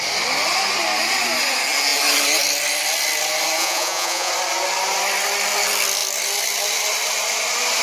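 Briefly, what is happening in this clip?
Tiny 1.5 cc two-stroke model engine of a Class 1 tethered racing car, running at a high-pitched scream.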